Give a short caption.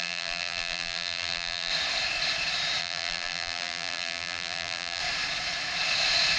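Wind noise from the airflow past a paraglider in flight.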